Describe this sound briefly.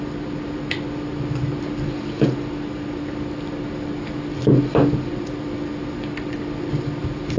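Main-lead plugs of lithium polymer (LiPo) battery packs being pushed one by one into a parallel charging board: a series of about six sharp clicks and knocks.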